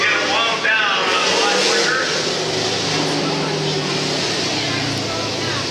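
Dirt-track stock car engines running at a steady, low pitch, with a voice talking over them for the first two seconds.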